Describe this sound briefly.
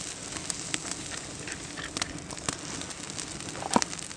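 Eggs and hash browns frying in a small pan over a campfire: a steady sizzle with the wood fire crackling and popping.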